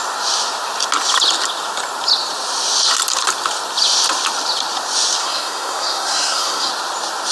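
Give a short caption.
Scattered sharp taps and clicks from a bird pecking at a suet ball in a hanging wire-spiral feeder.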